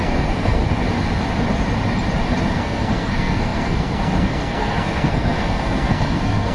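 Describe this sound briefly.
A moving train, heard from inside a carriage: a steady, loud low rumble of the running carriage on the track.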